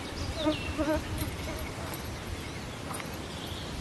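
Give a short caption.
Forest songbirds, among them a Eurasian blackbird, singing in short repeated phrases. Low thumps of camera handling and footsteps break in now and then.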